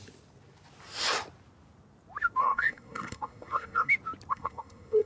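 A man imitating birdsong with his voice: a quick string of short whistled chirps, each gliding up or down in pitch, starting about two seconds in. A short breathy hiss comes just before, about a second in.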